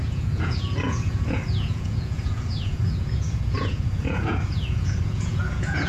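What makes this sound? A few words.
animal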